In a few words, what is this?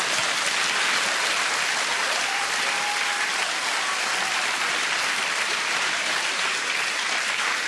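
crowd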